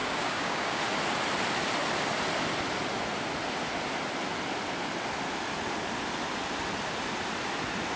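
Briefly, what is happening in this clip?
Ocean surf breaking and washing up over the sand in a steady rush, with wind buffeting the microphone.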